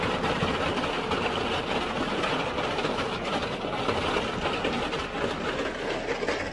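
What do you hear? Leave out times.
A concrete mixer truck's diesel engine running, a steady, loud mechanical noise.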